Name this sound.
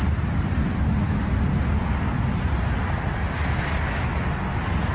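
wind, traffic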